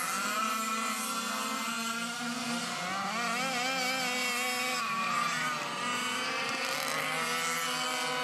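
Several 1/5-scale RC sprint cars' small two-stroke gas engines buzzing together as they race, with overlapping pitches that keep rising and falling as the cars rev up and back off.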